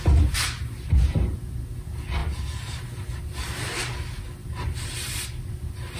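Plywood panels knocking twice against a wooden workbench, then light scraping and rubbing as a panel is stood upright and set against the glued edge of another.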